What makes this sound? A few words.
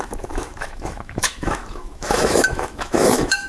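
slurping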